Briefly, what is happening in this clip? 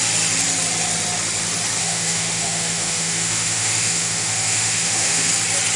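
Electric sheep-shearing machine running, its overhead-drive handpiece clipping through a sheep's fleece with a steady hum and hiss.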